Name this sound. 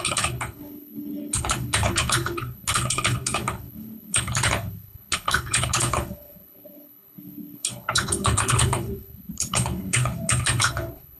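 keyboard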